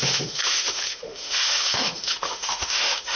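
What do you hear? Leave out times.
A plastic-wrapped tray of frozen meat being slit open with a knife and handled over basins of thawing water.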